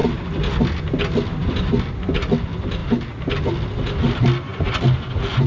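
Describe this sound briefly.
Steam traction engine running out of gear, its flywheel turning: a busy rhythmic clatter of the motion with hiss over it.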